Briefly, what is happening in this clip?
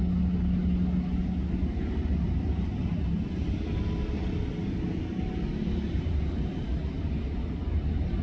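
Diesel-electric locomotive engine running, a steady low rumble.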